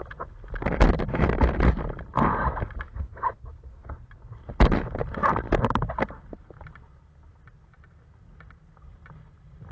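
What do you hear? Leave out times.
Windsurf board planing over chop: water rushing and slapping against the board and hitting the mounted camera in sharp splashes, with wind buffeting the microphone.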